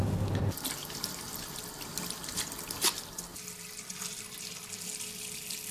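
A low car-cabin rumble that cuts off about half a second in, then a tap running into a sink while hands scoop water up to the face, with a sharp splash about two and a half seconds in.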